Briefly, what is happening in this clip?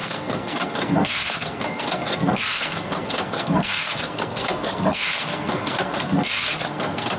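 Automated fork press line running its cycle.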